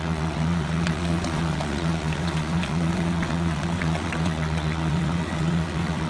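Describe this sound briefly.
Lamborghini Gallardo's V10 engine idling steadily.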